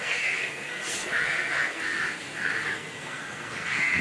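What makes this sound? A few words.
bird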